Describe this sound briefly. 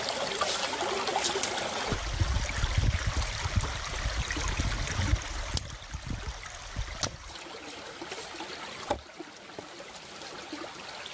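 Shallow rocky stream trickling steadily over stones, with occasional clicks and knocks from hands-on food preparation.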